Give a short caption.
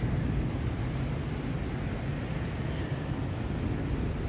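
City street traffic: a steady rumble of vehicle engines and tyres.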